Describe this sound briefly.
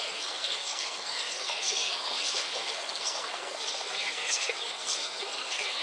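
Many small birds chirping and twittering, dense short calls throughout, over a steady hiss of running water.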